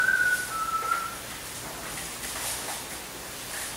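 A brief high whistle: two held notes, the second slightly lower, lasting just over a second, then faint room hiss.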